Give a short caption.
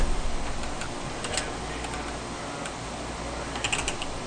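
Computer keyboard typing.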